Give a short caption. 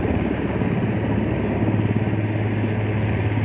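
Helicopter hovering with an underslung load, a steady, even drone.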